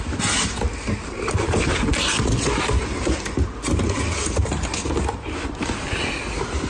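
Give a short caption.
Cardboard box being opened by hand: flaps pulled apart, with cardboard rustling and scraping.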